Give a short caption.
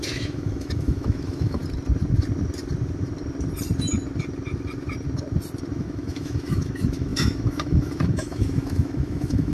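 Steady low mechanical hum with scattered metal clinks and knocks from small engine parts being handled.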